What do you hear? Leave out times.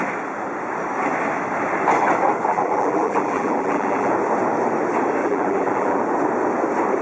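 JR Kyushu 103 series 1500 electric train pulling into the station, its wheels and motors running close past on the rails.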